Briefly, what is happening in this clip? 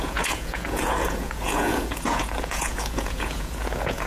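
Close-up chewing of a crunchy cookie, mouth closed and near a clip-on microphone: irregular sharp crunches and crackles with wet chewing between them.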